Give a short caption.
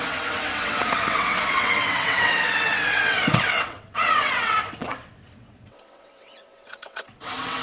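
Skil 360 Quick Select 4V cordless screwdriver driving screws into wood, in two long runs of the motor.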